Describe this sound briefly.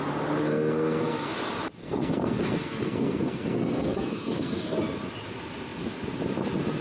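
City street traffic: vehicle engines and tyre noise.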